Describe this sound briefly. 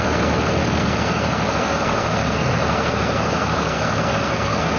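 2002 Chevrolet Trailblazer's 4.2-litre inline-six idling steadily with a constant misfire on cylinder number two.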